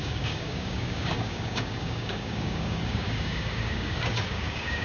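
Steady low rumble of passing street traffic, with a few sharp clicks and knocks from cups and utensils being handled at the stall.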